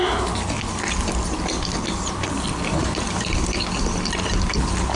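Close-miked chewing of hot dogs in soft buns: small wet clicks and squishes of two mouths eating, irregular and faint.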